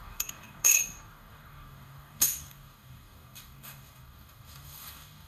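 Metal hand tools, a spark plug socket and wrench, clinking against each other. Three sharp, briefly ringing clinks, the loudest about a second and two seconds in, are followed by a few lighter ticks.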